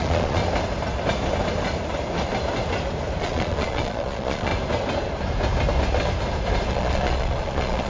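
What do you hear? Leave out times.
Railway train running along the track.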